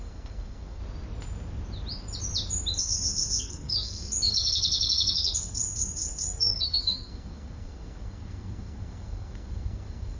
Haldon Belvedere, Exeter, UK - Haldon Belvedere- Devon Wildland
This recording was made using a Zoom H4N. The recorder was positioned in the bracken and rowan and beech woods just to the North of the Haldon Belvedere- Lawrence Castle. It had just stopped raining. This recording is part of a series of recordings that will be taken across the landscape, Devon Wildland, to highlight the soundscape that wildlife experience and highlight any potential soundscape barriers that may effect connectivity for wildlife.